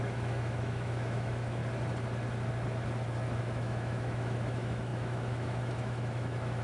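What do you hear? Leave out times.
Side-by-side ATV's engine running steadily as it drives along, a constant low hum whose pitch shifts slightly with speed.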